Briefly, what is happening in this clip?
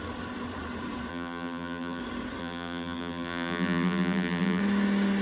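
Countertop blender with a glass jar running, blending a thick fruit and yogurt shake.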